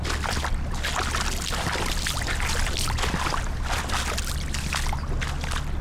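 Two people in gumboots wading through shallow floodwater, a steady run of overlapping splashes and sloshes from their steps.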